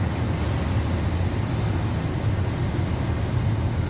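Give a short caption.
Steady low rumble and hum of an Airbus A330's running systems, heard inside the cockpit, even throughout with no starts or stops.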